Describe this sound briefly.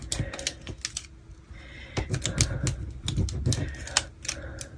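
A plastic stick scratching and rubbing over a rub-on transfer sheet laid on paper, burnishing the design onto the page.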